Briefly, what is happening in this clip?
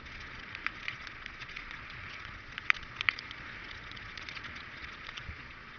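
Skis sliding over snow.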